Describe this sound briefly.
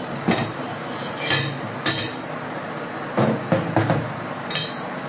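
Repeated sharp metal clicks and knocks from handling an air rifle and its mainspring compressor jig.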